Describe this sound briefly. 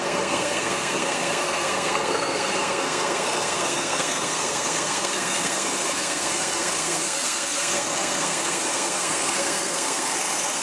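Homemade turbocharger gas turbine running on canola oil, being started with a leaf blower held to its compressor inlet.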